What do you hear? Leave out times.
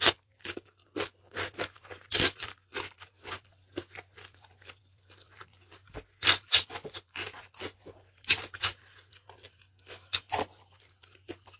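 Close-miked eating: slurping spicy instant noodles and chewing with wet mouth smacks and clicks.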